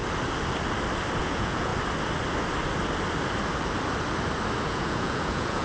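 River water rushing through rocky rapids below a low dam's weir, a steady rush of white water without a break.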